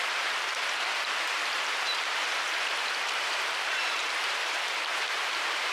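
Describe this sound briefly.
Steady hiss of water with a few faint, scattered ticks.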